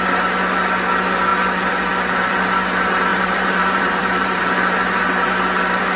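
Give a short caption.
Vitamix blender motor running steadily on speed 8, blending soaked almonds, dates and water into almond milk: an even, loud whine over a low hum.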